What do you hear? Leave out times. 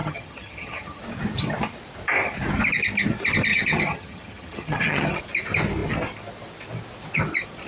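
Small songbirds in an aviary calling: short chirps and rising whistled notes at irregular intervals.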